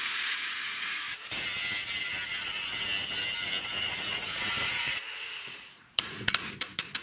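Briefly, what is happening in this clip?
Workshop handling of old car shock absorbers: irregular bursts of metal clanking and rubbing.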